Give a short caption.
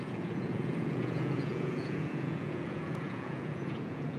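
Steady low rumble of street traffic, with a few faint clicks of metal tongs against a metal pot.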